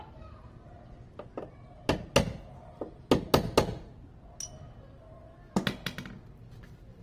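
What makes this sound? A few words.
rooster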